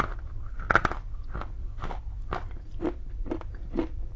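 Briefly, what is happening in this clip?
Lumps of edible chalk and clay being bitten and chewed: an irregular run of sharp, crisp crunches and cracks, some louder than others.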